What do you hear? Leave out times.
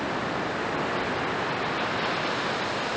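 Ocean surf breaking on a sand beach.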